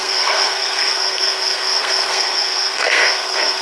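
A faint, steady high-pitched drone with a fainter low hum under it, and one short breathy puff about three seconds in.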